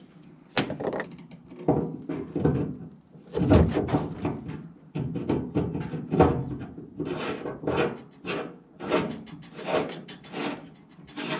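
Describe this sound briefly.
Irregular knocks and clunks of tools and fittings being handled, in quick clusters with short pauses between them.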